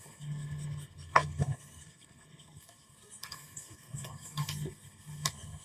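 Electric clothes iron sliding back and forth over embroidered cloth: faint rubbing strokes, with several sharp clicks as the iron is moved and set down.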